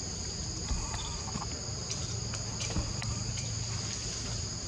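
Steady high-pitched insect chorus, buzzing on two high pitches, over a low background hum. A few faint clicks, one sharper click about three seconds in.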